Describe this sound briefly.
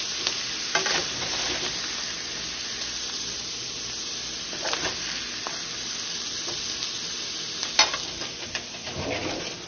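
Beef, shrimp and vegetables sizzling in a wok, stirred with spatulas that scrape and tap against the pan.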